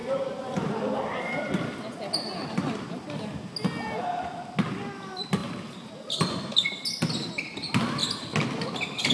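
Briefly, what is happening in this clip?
Basketballs bouncing on a hardwood gym floor, a run of sharp knocks echoing in a large hall.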